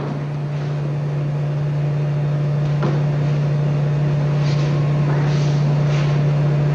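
A steady low hum runs throughout, the loudest thing present. Over it come a few faint soft sounds from people moving on the training mat, about two and a half seconds in and again around four and a half to five and a half seconds in.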